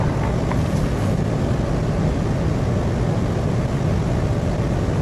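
Steady low hum of laboratory ventilation, as from a fume hood's exhaust fan, with no distinct events.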